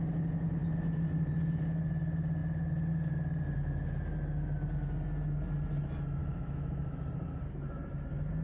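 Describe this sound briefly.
City transit bus's engine and drivetrain heard from inside the passenger cabin while under way.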